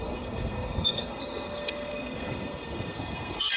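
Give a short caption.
Stadler Tango tram-train rumbling as it pulls away and fades.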